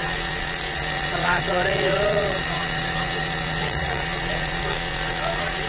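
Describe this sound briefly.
Steady electrical mains hum from the amplified sound system.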